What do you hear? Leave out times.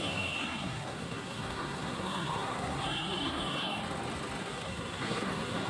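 Busy road traffic noise, steady and dense, with a few brief high-pitched tones cutting through it.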